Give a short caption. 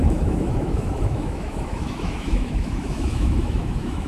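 Long rolling thunder from a lightning strike about 500 metres away.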